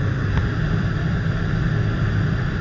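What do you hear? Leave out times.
Steady drone of a jump plane's engine and propeller, heard from inside the cabin.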